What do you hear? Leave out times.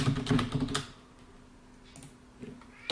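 Typing on a computer keyboard in short bursts of keystrokes with pauses between, over a faint steady hum.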